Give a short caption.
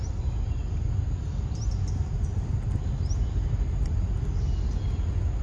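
Outdoor forest ambience: a steady low rumble.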